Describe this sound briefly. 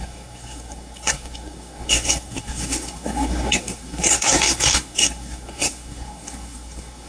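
Hand tools cutting and prying apart a loudspeaker's cone and spider from its frame: scattered snips and clicks.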